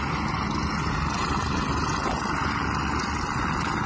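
Steady engine noise and rushing wind from a fast-moving vehicle, mixed with the rotor of a helicopter flying low overhead.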